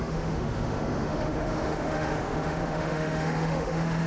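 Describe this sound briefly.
A classic racing car's engine heard from inside the cabin at racing speed.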